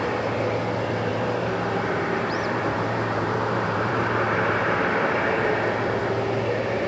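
Distant jet engines of an Airbus A340-600 on final approach: a steady rumble with a faint wavering hum.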